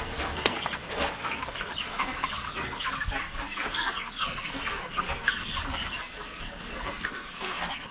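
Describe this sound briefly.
A large flock of hens clucking together, many overlapping calls at once, as they crowd in to be fed.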